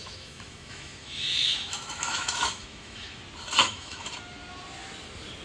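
Stainless steel dog bowl giving one sharp metallic clink about three and a half seconds in as it is lifted off a concrete ledge. Faint rustling and a few soft high-pitched calls come before and after it.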